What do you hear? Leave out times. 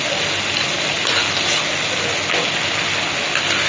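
Potatoes and yardlong beans sizzling steadily in a pan, with a handful of short, light clicks of a metal spatula and spoon against the pan.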